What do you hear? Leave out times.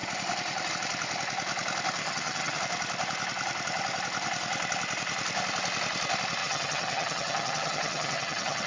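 A walk-behind double-drum vibratory road roller's small engine running steadily at an even speed as the machine rolls over loose crushed stone.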